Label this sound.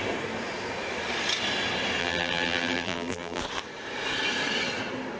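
passenger train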